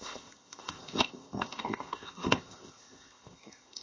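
Irregular knocks and thumps, the loudest about a second in and about two and a half seconds in.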